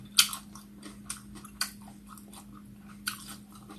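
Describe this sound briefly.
Close, faint chewing and gnawing of spicy chicken feet, with scattered sharp crunches and clicks as bits of bone and cartilage are bitten. A low steady hum runs underneath.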